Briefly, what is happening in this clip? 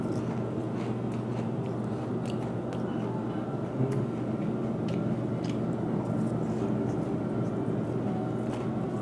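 Thin, crisp tempura batter being bitten and chewed close to the microphone, with scattered small crunches.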